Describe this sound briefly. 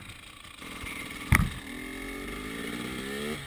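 KTM 300 XC-W two-stroke single-cylinder dirt bike engine revving up and falling back again and again as the throttle is worked, with the bike clattering over rough ground.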